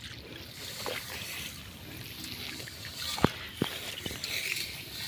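Steady outdoor hiss across an open, waterlogged rice field, with two sharp clicks about half a second apart around three seconds in.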